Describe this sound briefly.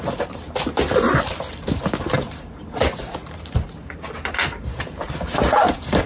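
Cardboard box and paper packing being handled.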